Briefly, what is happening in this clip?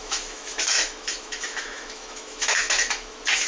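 A cat batting a small toy mouse around on a tile floor: irregular clusters of skittering taps and scratches from claws and the toy on the tiles, coming in several bursts.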